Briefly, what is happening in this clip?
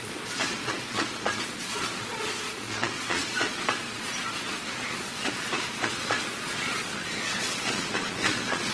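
Loaded steel coal hopper cars of a long freight train rolling by on a curve. The wheels give a steady clickety-clack over the rail joints, with several bursts of high wheel squeal.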